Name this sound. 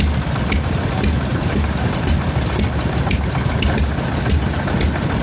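stationary engine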